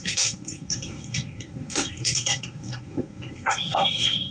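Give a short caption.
People chewing and smacking their lips as they eat rice and fish curry with their hands: a string of soft, irregular wet clicks and smacks.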